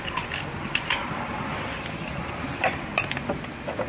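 A few faint, scattered clicks and taps of plastic being handled: the Otamatone's body and a screwdriver being brought to its battery-cover screw.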